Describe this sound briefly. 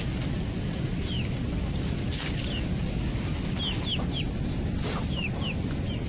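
Backyard farm ambience: chickens and small birds calling now and then, a few short falling calls and quick chirps, over a steady low rumble, with scattered faint clicks.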